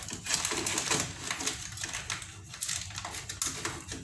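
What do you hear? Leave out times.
Kitchen scissors cutting away excess wax paper from around a pastry-lined pan: irregular runs of sharp snips and clicks with the paper rustling.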